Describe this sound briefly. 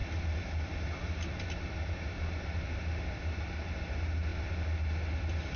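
Steady low rumble of airflow and engines on the flight deck of a Boeing 737-800 in descent, with scattered faint ticks.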